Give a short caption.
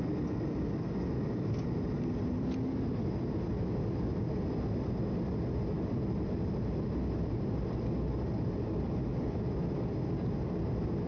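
Steady in-flight cabin noise of an Airbus A220-300 heard from a window seat: the rush of air over the fuselage blended with the hum of its Pratt & Whitney PW1500G geared turbofan engines. A faint steady high whine runs above it.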